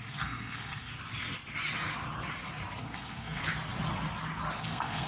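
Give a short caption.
Steady high-pitched insect drone, with two short squeaks.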